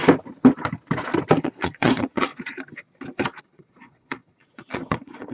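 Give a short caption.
Packaging being handled.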